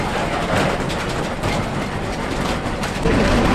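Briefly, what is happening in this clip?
Earthquake simulation truck's shaking booth in motion: a steady rumble with scattered rattling knocks.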